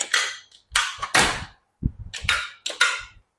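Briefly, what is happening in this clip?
Aluminium double telescopic ladder being retracted: its rung sections drop and nest one after another, giving a rapid series of sharp metal clacks.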